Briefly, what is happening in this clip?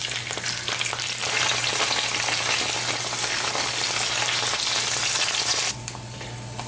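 Tofu slabs sizzling as they fry in hot oil in a nonstick frying pan, with a spatula moving the food.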